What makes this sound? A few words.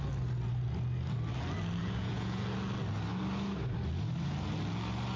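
pickup truck engine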